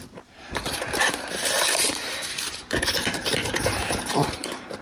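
Scraping and rustling of a small black cardboard box being handled and pried open by hand, with a few light clicks and taps.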